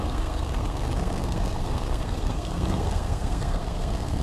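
Steady, loud rush of wind and heavy rain on the microphone of a motorcycle riding at speed in a downpour, with a deep rumble underneath.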